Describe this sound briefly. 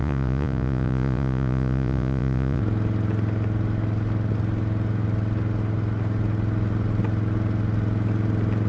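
Harley-Davidson V-twin motorcycle engine and exhaust running at a steady cruise while being ridden.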